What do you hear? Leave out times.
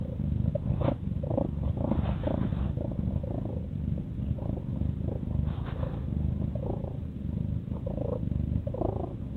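Mother cat purring faintly and steadily while licking her newborn kitten clean, with short, irregular soft licking sounds over the low purr.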